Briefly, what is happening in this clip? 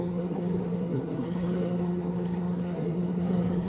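Tracked excavator's engine running steadily while the upper structure slews round under hydraulic power.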